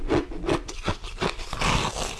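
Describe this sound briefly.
Freezer frost and shaved ice crunching in many rapid, closely packed crunches, as it is bitten and chewed and crumbled by a gloved hand in a glass bowl.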